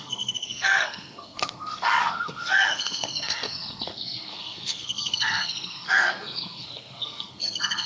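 Birds calling: repeated high, rapid chirping trills throughout, with several harsher, lower calls every second or so. A single sharp click comes just under one and a half seconds in.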